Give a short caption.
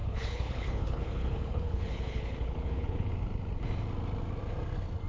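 Sinnis Akuma 125 motorcycle engine running steadily as the bike rides slowly away over grass.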